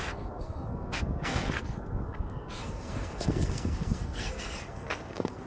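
A small dog sniffing and stepping through grass right by the microphone: a few short sniffs and rustles over a low wind rumble.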